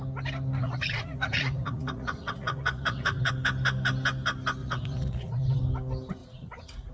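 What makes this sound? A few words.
partridge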